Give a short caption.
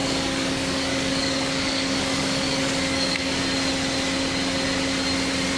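Hyd-Mech S-20A horizontal band saw running with a steady hum and a thin high whine.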